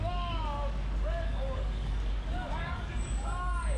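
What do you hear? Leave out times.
A man's voice shouting in long rising-and-falling phrases, street preaching, over a steady low rumble of traffic.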